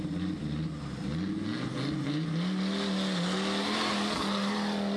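Off-road vehicle's engine revving: the pitch dips at first, then climbs over the next couple of seconds and holds high under load.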